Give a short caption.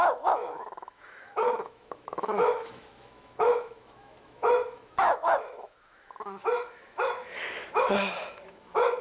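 Shih tzu barking over and over.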